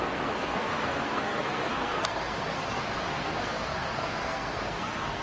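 Steady rushing of a mountain river flowing over rocks, with one sharp snap about two seconds in.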